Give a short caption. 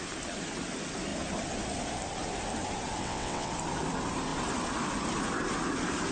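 Howling wind.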